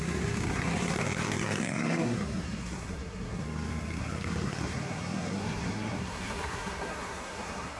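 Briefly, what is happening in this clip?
A motor vehicle passing close by.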